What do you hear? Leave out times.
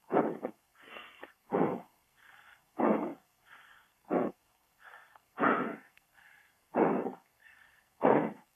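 A person breathing hard close to the microphone.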